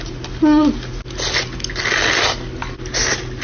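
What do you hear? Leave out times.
Mouth sounds of eating: faint chewing clicks of a seafood pancake.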